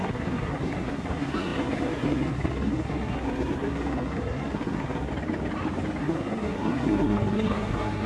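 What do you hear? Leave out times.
Steady low drone of ship engines over the even hiss of the open sea.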